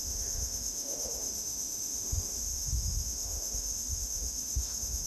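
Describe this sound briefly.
A steady, high-pitched insect chorus with a shrill, unbroken buzz.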